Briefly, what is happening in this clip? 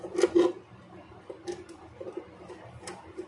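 Screwdriver working a small screw that holds the heating element on a sealing machine's metal jaw.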